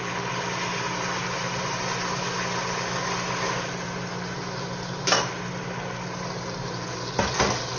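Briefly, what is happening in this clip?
Minced chicken gizzard in broth sizzling in a stainless steel pot as a steady hiss over a low hum.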